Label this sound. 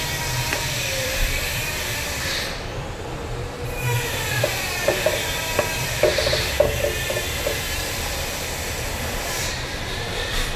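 machine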